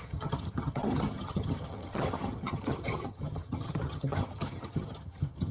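Hands opening a taped cardboard box: irregular knocks, scrapes and crackles of cardboard and packing tape as the flaps are pulled open. The loudest knocks come about a second and a half and two seconds in.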